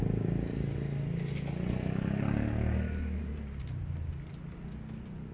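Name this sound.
vehicle engine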